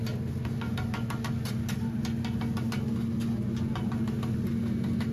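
Steady low mechanical hum from the exhaust hood fan over a hibachi grill, with a scatter of sharp irregular clicks on top.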